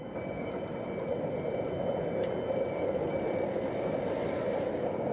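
Tyne and Wear Metro train running steadily past over a road level crossing, a continuous rumble of wheels on the rails. A faint steady high tone sits above it.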